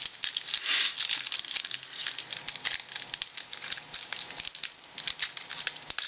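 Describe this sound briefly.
Shiny foil wrapper of a baseball card pack crinkling and tearing as it is pulled open by hand, with many small crackles.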